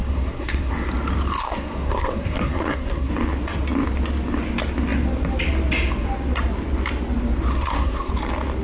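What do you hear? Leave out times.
Close-up crunching and chewing of crisp fried chips, with many irregular sharp crunches, over a low steady hum.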